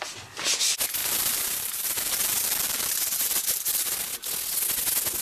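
320-grit sandpaper rubbed by hand over a primed body-filler bumper, making a steady scratchy rasp that starts about half a second in.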